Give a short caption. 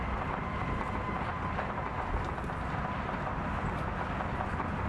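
Kitakyushu Monorail car, a rubber-tyred straddle-beam monorail, running at speed between stations, heard from inside the car: a steady rumble and hiss from the tyres on the beam, with a faint motor whine over it.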